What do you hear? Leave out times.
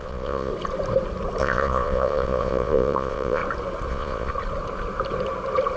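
Underwater ambience picked up by a submerged camera.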